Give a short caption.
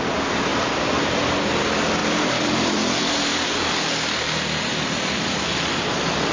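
Racing go-kart engines running hard as karts pass on the track, the engine note rising and falling with acceleration and braking. The sound swells several times as the karts come by.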